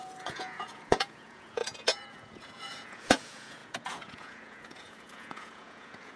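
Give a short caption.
A string of sharp metal clinks and knocks, some ringing briefly, as a steel poking rod strikes the metal lids and rims of a brick kiln's fuel-feed holes.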